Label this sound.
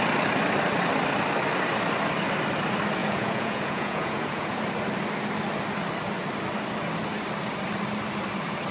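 fire truck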